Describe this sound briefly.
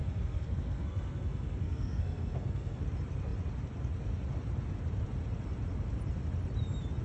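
Wind buffeting the microphone: a steady low rumble with no engine note.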